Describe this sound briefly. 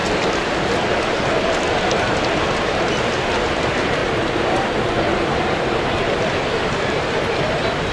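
Steady murmur of a ballpark crowd between pitches: many distant voices blend into an even hum.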